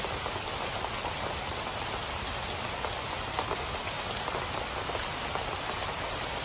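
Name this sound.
rain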